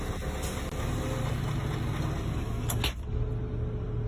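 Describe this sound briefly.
Heavy diesel engines of an excavator and a dump truck running under load as the excavator bucket pushes the bogged-down truck from behind.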